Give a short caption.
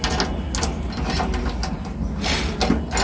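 Light metal clicks and small scrapes as a bolt is turned by hand in the slot of a steel mounting bracket held against a machine's sheet-metal body.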